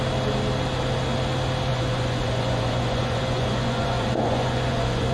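Steady low electrical hum and hiss of room background noise, with thin steady whining tones; one brief short sound about four seconds in.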